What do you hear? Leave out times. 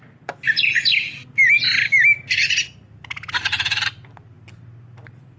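Budgerigars chirping.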